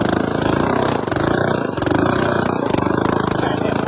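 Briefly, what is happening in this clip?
Small single-cylinder four-stroke Ghost engine on a homemade mini bike, running under throttle while riding up a trail.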